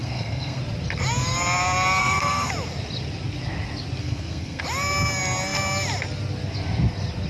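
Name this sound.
toy truck motor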